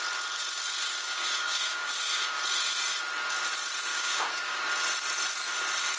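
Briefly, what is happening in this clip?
Wood lathe running with a steady motor whine while sandpaper is held against the spinning wooden piece, a rubbing hiss.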